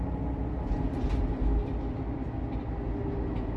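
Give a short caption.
Cabin noise inside a Kravtex-Kühne Credo Econell 12 city bus on the move: a steady engine and drivetrain drone with a whine that drifts slightly in pitch. Now and then there is a short rattle or knock from the body.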